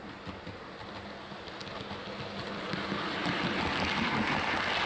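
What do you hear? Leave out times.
OO gauge model train running past on the track.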